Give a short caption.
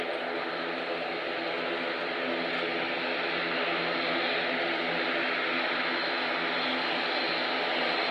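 The ATR 72-500's twin turboprop engines and six-bladed propellers running at taxi power: a steady drone of layered propeller tones over a hissing engine whine.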